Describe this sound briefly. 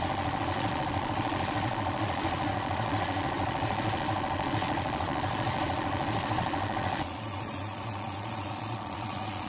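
Piston air compressor running steadily under the hiss of a compressed-air paint spray gun.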